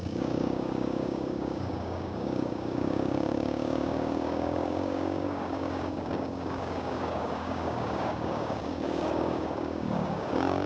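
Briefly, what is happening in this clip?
Sport quad's engine running hard under the rider, its pitch climbing and dropping with the throttle and gear changes, with knocks and rattles from the machine over the bumps.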